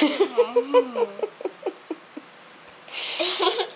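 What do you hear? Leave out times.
Soft human laughter: breathy exhales and a short stretch of voiced, chuckling pulses.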